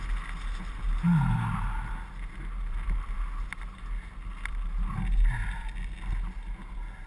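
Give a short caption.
Morewood Makulu downhill mountain bike rolling fast down a dirt and gravel forest track, heard from a helmet camera: a steady rumble of wind and tyres on loose ground with sharp clicks and knocks of the bike rattling over stones.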